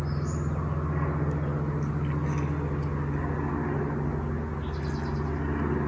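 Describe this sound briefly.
Steady low mechanical hum of a running motor.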